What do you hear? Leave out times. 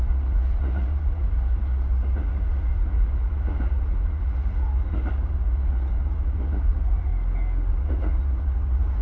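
Diesel railcar running along the track, heard from inside the driver's cab: a steady low rumble with occasional clicks and knocks from the wheels on the rails.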